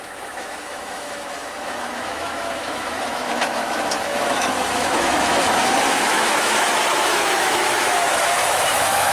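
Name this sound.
tractor engine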